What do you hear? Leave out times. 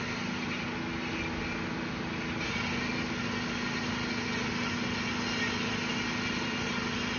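Sawmill head saw running and cutting along a large log on the carriage, squaring off a side, over a steady machine drone. The higher, brighter part of the sound comes and goes a few times as the cut goes on.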